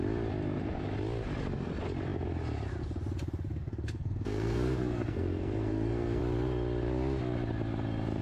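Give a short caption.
Pit bike engine running hard on a dirt trail, its pitch rising and falling over and over as the throttle is worked, with a few sharp knocks from the bike over rough ground.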